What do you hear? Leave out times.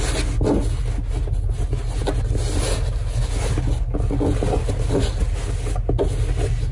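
Woven canvas-like fabric rustling and rubbing as hands fold, pinch and smooth it flat on a sewing-machine table, in short scattered scrapes and rustles over a steady low hum.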